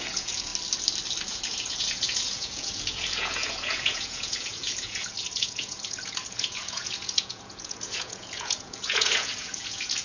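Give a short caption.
Water from a hot-spring cascade shower (utaseyu) pouring and splashing without a break, with irregular louder splashes.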